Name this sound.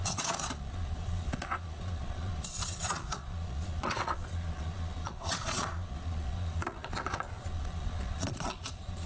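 lipstick rack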